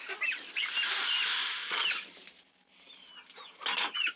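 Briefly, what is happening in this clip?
A crowded flock of chickens clucking and calling without pause.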